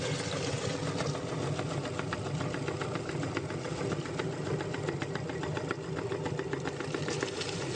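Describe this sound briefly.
Electric meat grinder running with a steady motor hum and a rough grinding noise as hard crunchy cookies are forced through its plate.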